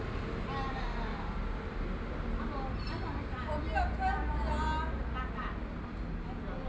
瑞芳區龍興里, New Taipei City - in front of the coffee shop